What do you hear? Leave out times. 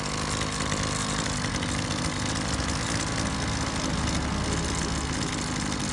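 Zenoah Komatsu BKZ3050 brush cutter's 30cc two-stroke engine idling steadily with a crisp note.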